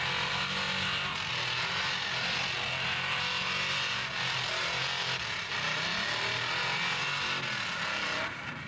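A mud-bogging pickup's engine running hard at high revs as the truck churns through deep mud on big mud tires. The sound changes abruptly a few times.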